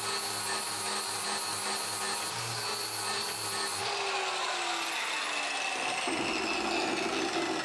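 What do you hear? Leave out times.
Angle grinder with a flap disc running and grinding the cutting edge of a steel mower blade held in a vise, taking a little more metal off the heavy side to bring the blade into balance.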